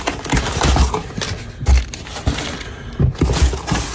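Cardboard box, paper instructions and packing being handled: rustling and crinkling with scattered light clicks and a few soft knocks.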